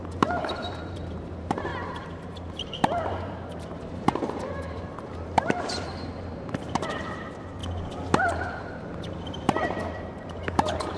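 Tennis rally: racquets strike the ball in a steady back-and-forth about every second and a quarter, around ten hits in all. Most hits come with a player's short grunt.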